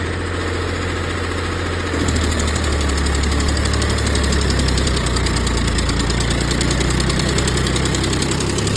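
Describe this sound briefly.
Farmtrac Champion tractor's diesel engine running under load while hauling an empty trolley up a sandy slope, its speed rising and falling several times.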